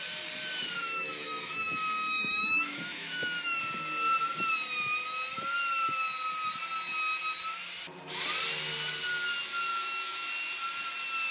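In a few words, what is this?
trim router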